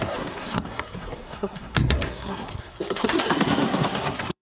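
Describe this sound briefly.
Water splashing and churning against the boat's side as a hooked tuna thrashes at the surface by the landing net, with wind buffeting the microphone.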